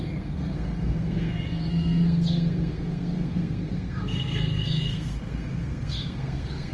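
Steady low hum of traffic or an engine, with several short, high chirps of small birds scattered over it.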